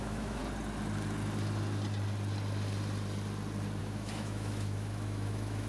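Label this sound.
excavator engine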